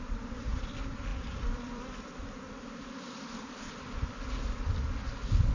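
Many honey bees buzzing in flight around the hive boxes during a swarm capture. There are a few low rumbles near the start and again near the end.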